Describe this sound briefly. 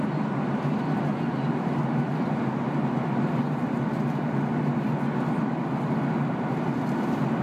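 Steady cabin drone of a Boeing 737-800 in flight, its CFM56-7B turbofan engines and the airflow heard from a window seat over the wing, with a low hum under an even rushing noise.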